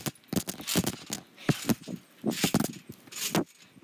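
Trampoline in use, giving irregular thumps and jangling rattles a few times a second from the mat and springs, mixed with knocks of the phone being moved about.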